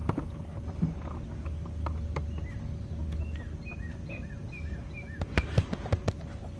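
Farmyard background with a faint steady hum, a bird calling a run of about six short chirps, and a handful of sharp clicks and taps, bunched near the end.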